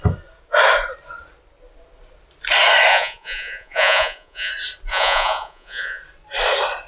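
A person making a run of short, breathy, unvoiced sounds, about ten bursts of breath or whisper at irregular spacing, the strongest about two and a half seconds in.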